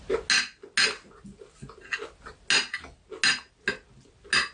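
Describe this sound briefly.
Eating sounds: a spoon and fork clicking and scraping against a plate, with chewing.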